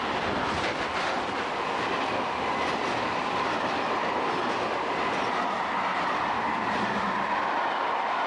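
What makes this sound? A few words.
freight train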